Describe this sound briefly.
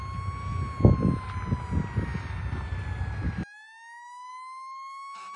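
Fire truck siren wailing: it winds up in pitch and holds, over wind rumbling on the microphone.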